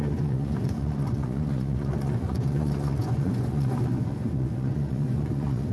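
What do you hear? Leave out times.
Car driving on a gravel road, heard from inside the cabin: a steady low rumble of engine and road noise from the tyres rolling over gravel.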